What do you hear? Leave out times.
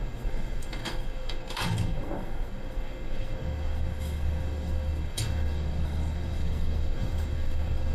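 A few sharp clicks and knocks.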